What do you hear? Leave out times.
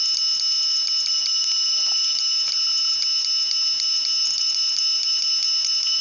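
Pneumatic rivet squeezer setting the skin-to-spar rivets of an aluminium aircraft stabilizer.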